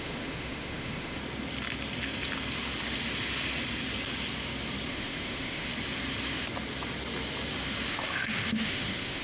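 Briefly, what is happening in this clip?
Chicken drumsticks sizzling faintly and steadily in a frying pan of onion and cola sauce, with a few light taps of a wooden spatula against the pan.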